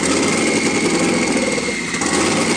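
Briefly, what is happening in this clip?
Twin-turbo Fox-body Mustang's engine with a big camshaft firing up and running loud and uneven.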